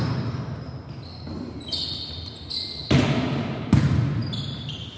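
Volleyball rally: a ball being struck several times, sharp slaps off hands and forearms that echo around a gymnasium, the loudest about three and four seconds in, with sneakers squeaking on the court floor between hits.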